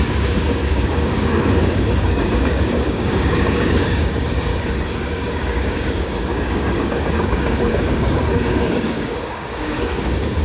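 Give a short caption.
Freight train led by BNSF 5027, a GE C44-9W diesel locomotive.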